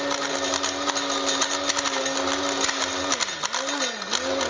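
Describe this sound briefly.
Cuisinart Grind Central electric blade grinder running steadily with a pitched motor whine and a clatter as it grinds nutmeg in its stainless steel bowl.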